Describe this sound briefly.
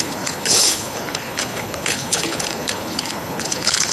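Plastic drink-mix sachets crinkling and tearing as they are opened and their powder poured out, in a few short rustling bursts.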